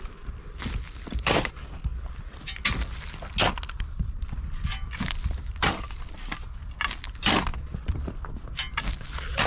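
Repeated hard strikes of a hand tool: a loud blow about every two seconds, with lighter knocks in between.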